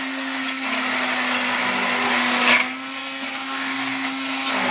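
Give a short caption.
Hand-held immersion blender running in a stainless steel pot, puréeing chunks of cooked beetroot and vegetables into a smooth cream. The motor hums steadily under the churning of the blade through the liquid.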